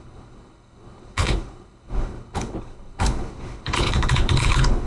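Typing on a computer keyboard: a few scattered keystrokes, then a quick run of keys about four seconds in.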